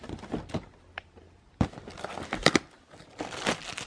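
Cardboard door of an advent calendar being prised and torn open by hand, with a few sharp snaps in the middle, and a small plastic bag crinkling as its contents are pulled out.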